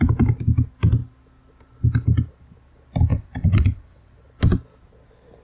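Computer keyboard keys being typed in quick bursts of clicks, with a last single key press about four and a half seconds in.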